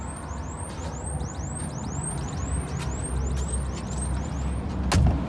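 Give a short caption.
Scania G 82M fire engine's 8.5-litre diesel idling steadily.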